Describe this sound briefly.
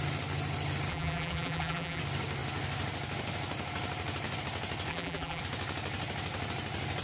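Band sawmill running steadily, a constant low machine drone with no breaks.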